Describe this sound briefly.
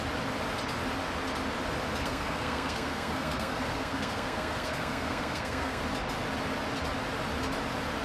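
A steady hum with a hiss over it, like a machine or fan running.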